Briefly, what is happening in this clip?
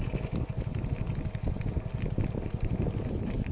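Wind buffeting the microphone: a loud, uneven low rumble with no engine tone, with faint light ticks above it.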